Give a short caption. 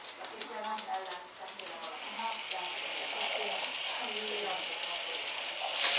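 Electric motor and gearbox of an LGB garden-railway locomotive running on the bench under power from its controller, wheels turning in the air.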